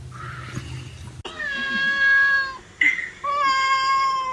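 A domestic cat meowing twice: two long, drawn-out meows held at an even pitch, each over a second long, the second coming about half a second after the first ends.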